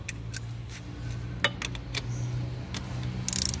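Socket wrench being fitted onto and tightening a motorcycle's bottom oil-strainer cap: several light metallic clicks, then a short ratcheting rasp near the end, over a steady low hum.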